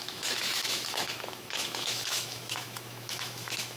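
Plastic fertilizer pouches crinkling and rustling in irregular short bursts as a cat paws and noses at them, over a steady low hum.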